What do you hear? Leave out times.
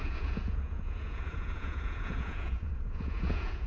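Wind rumbling on the microphone of a camera moving fast downhill behind a snowboarder, with the hiss and scrape of snowboard edges sliding over packed snow.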